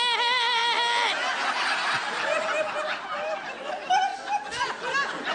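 Audience laughing and chuckling. It opens with a high, wavering pitched sound held for about a second and a half.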